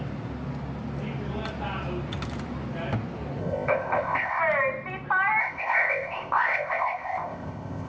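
Voices talking, with wide swoops in pitch in the second half, over a steady low hum that fades out about halfway through. A few sharp clicks sound in between.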